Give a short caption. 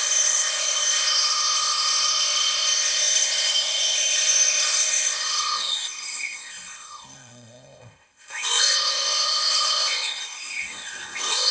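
Canless Air O2 Hurricane electric duster's fan motor spinning up to a steady, high whine as it blows air.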